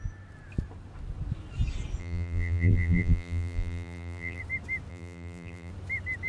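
Emu chicks peeping: three short runs of three to four quick whistled chirps, spaced about two seconds apart. There is a low thump about two and a half seconds in.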